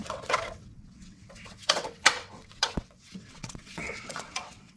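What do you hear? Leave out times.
Clinks, clicks and knocks of metal hand tools and engine parts being handled as vacuum hoses and the air cleaner housing are refitted over a carburetor.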